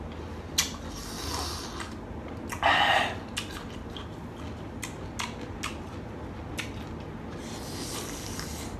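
Someone chewing crunchy, sour green ambarella, with scattered sharp crisp clicks of the flesh and a few short hissing breaths sucked in through the teeth at the sourness, the strongest about two and a half seconds in.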